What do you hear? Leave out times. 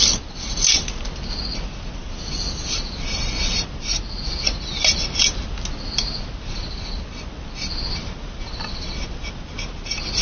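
A metal blade scraping and shaving a bamboo stick: rasping strokes and sharp clicks.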